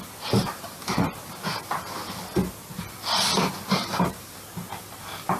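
Cardboard box flaps and the papers inside being handled: an irregular series of rustles, scrapes and soft knocks.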